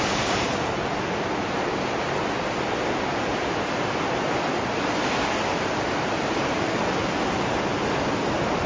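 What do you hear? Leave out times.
Ocean surf: waves breaking and washing up the shore in a steady rushing wash.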